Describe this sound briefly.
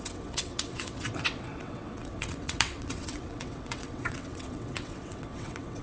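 Irregular sharp clicks and crackles of a shattered iPad 6 glass digitizer being pried off its adhesive with a plastic opening pick, the cracked glass snapping and scraping as it lifts.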